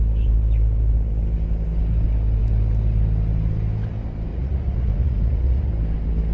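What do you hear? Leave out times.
Deep steady drone from a large container ship's machinery passing close by. Several humming tones swell and fade over a heavy wind rumble on the microphone.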